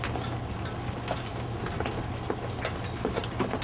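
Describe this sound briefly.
Small hail pellets falling and striking a patio deck: a steady hiss with many irregular sharp ticks and clicks.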